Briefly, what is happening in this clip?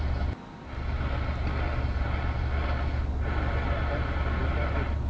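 Snap Circuits AM radio receiver's speaker giving out steady static hiss over a low hum while its tuning capacitor is turned, with no station tuned in yet.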